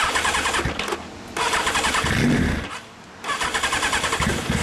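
A 2000 Yamaha XJR1300 air-cooled inline-four, fitted with an OVER Racing muffler, being started. The starter cranks, stops, cranks again, and the engine catches and runs near the end.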